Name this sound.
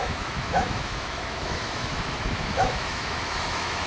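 ambience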